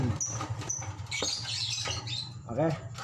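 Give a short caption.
A lovebird being grabbed by hand in its cage.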